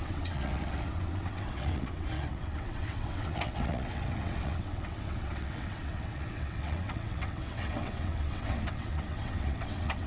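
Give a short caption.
Jeep Wrangler engine running at a low, steady crawl as the vehicle creeps down a rock ledge, a constant low drone with a few faint clicks.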